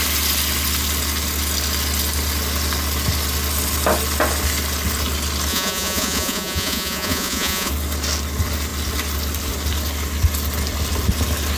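Stir-fry of bok choy and pork sizzling steadily in a nonstick frying pan as it is stirred with a wooden spatula, with a few short clicks of the spatula against the pan.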